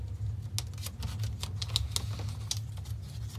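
Scattered light taps and crinkles of paper stickers being set down and pressed by hand onto the sticky side of a sheet of clear packing tape, over a steady low hum.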